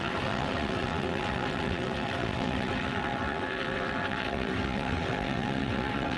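Propeller-driven ultralight aircraft's piston engine running steadily at low power while taxiing, the propeller buzz continuous and even.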